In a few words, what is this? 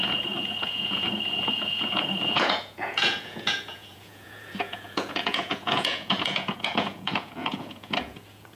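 toy washing machine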